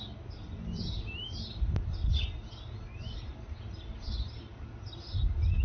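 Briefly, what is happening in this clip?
Small birds chirping in short, repeated high notes throughout.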